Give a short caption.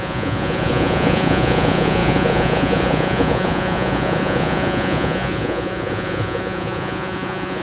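Briggs & Stratton single-cylinder lawn mower engine running steadily on a makeshift fuel of motor oil, diesel and automatic transmission fluid dosed with Sea Foam.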